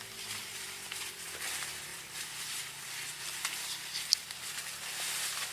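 Dry corn leaves and stalks rustling and crackling as someone pushes through and works among the corn plants, with one sharp click a little over four seconds in. A low steady hum runs underneath.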